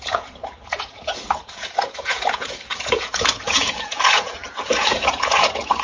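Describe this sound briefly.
Domestic pig chewing juicy watermelon: a dense, continuous run of crunches and smacks.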